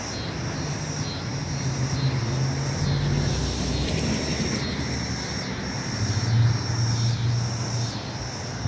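Insects chirping in a steady high-pitched chorus that pulses about twice a second, over a low engine hum that swells and fades.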